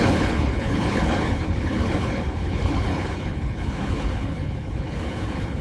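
Distant rumble of the New Shepard rocket's BE-3 engine during powered ascent, a steady low roar that slowly fades.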